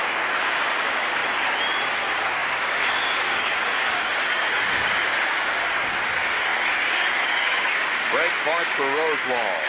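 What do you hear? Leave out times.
A tennis rally on a grass court.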